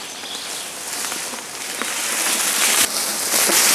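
Mountain bike tyres rolling through dry fallen leaves, a crisp rustle that grows steadily louder as the bikes approach and pass, with a few light clicks.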